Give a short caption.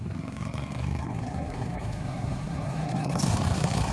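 Coot ATV engine running under load as the machine drives over dirt. Its speed falls and climbs back several times with the throttle.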